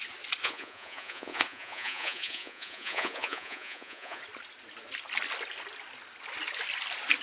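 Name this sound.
wading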